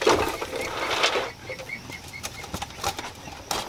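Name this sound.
fishing net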